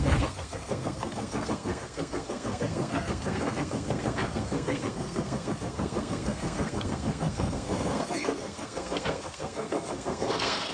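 LSWR T3 class 4-4-0 steam locomotive No. 563 running under steam, its exhaust beating in a fast steady rhythm, heard from on the engine itself. A louder hiss comes in near the end.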